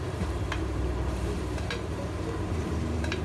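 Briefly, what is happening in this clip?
Diced onions and garlic sizzling in hot oil in a stainless pressure cooker pot, with a wooden spoon scraping them off a plate and stirring, and a dozen or so sharp irregular ticks and pops. A kitchen exhaust fan runs steadily underneath.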